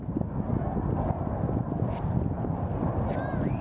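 Wind buffeting the microphone in a loud, uneven low rumble, mixed with the jet noise of a Boeing 737-800 on final approach. A brief high-pitched call arches up and down near the end.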